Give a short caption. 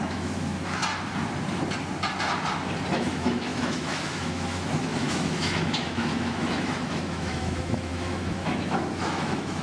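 Komatsu hydraulic excavator working rubble: its diesel engine runs steadily under constant clanking and knocking of metal and concrete debris, with a steady whine at times.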